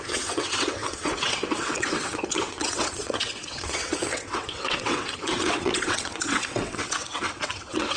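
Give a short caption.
People eating crispy fried chicken drumsticks: crunching bites into the fried coating and chewing, a dense run of irregular crackles and clicks.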